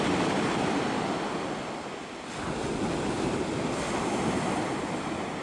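Sea surf breaking and washing on a shingle beach, a steady rushing wash that eases off and builds again about two seconds in.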